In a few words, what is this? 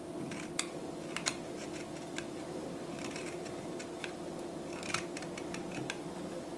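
knife carving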